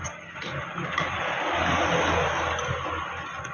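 A metal fork clicking lightly against a ceramic bowl a few times as noodles are twirled, over a background hiss that swells in the middle and fades.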